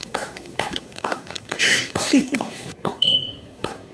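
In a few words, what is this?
person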